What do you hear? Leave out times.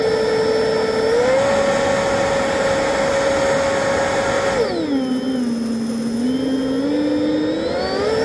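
Freewing F-22 RC jet's electric ducted fan whining steadily over a hiss, heard from its onboard camera.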